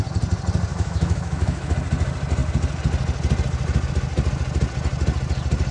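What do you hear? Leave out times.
Harley-Davidson Shovelhead V-twin engine of a 1979 FLH idling steadily.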